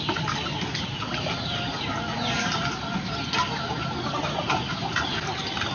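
Chickens clucking in the background, with light splashes and small knocks as raw chicken drumsticks are washed by hand in a metal bowl of water.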